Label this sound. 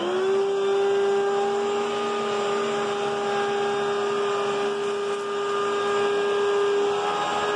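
vacuum cleaner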